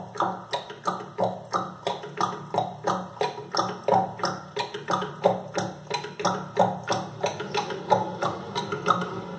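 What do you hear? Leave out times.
Donkey's hooves clip-clopping at a walk.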